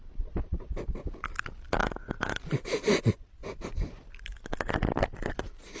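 A dachshund-type dog sniffing and snuffling at a handheld microphone held against its nose, heard very close as a string of sniffs with bumps and scrapes where its nose touches the mic. The sound cuts off abruptly near the end.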